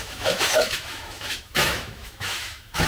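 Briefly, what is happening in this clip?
A cardboard box being opened and its packaging handled: irregular rustling and scraping in uneven bursts.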